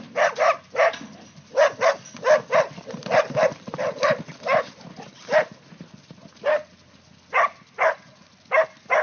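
A dog barking repeatedly in short, sharp barks, often in pairs, stopping shortly before the end. Under the barks, the low hoofbeats of two horses galloping on arena dirt.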